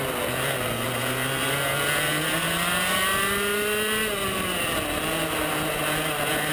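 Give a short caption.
Onboard sound of a 125cc two-stroke TaG racing kart engine at race pace, its pitch climbing steadily on the straights and dropping sharply as it lifts into each corner, several times over.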